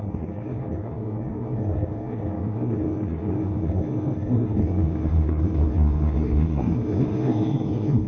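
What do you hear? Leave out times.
Tram arriving at an underground stop and rolling past close by: a loud low rumble of wheels on rails that builds as it nears.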